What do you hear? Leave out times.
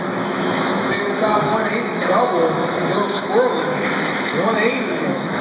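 Electric 1/10-scale 2WD RC buggies racing on an indoor dirt track, a steady running noise of motors and tyres, with indistinct voices over it.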